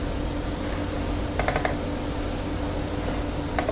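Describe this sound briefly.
Several sharp computer mouse clicks.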